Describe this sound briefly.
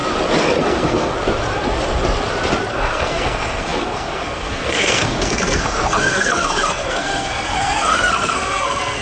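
Small RC crawler trucks' electric motors and gears whining, the pitch wavering up and down with the throttle, with two sharp knocks.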